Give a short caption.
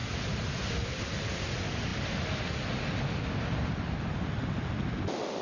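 Thousands of match heads flaring and burning together in one big fire: a loud, steady rushing roar with a deep rumble.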